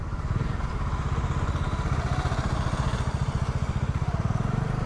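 Bajaj Dominar 400's single-cylinder engine running with a steady, rapid beat.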